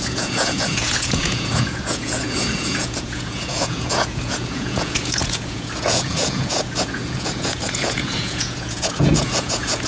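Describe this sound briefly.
Pencil scratching on paper in quick runs of short shading strokes, faint and rapid, with pauses between runs.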